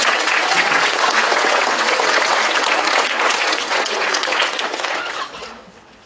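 Audience applauding, the clapping fading out about five and a half seconds in.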